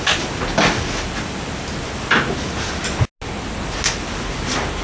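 A few faint, sharp clicks and taps at irregular intervals over a quiet room hiss, broken a little over three seconds in by a brief moment of dead silence.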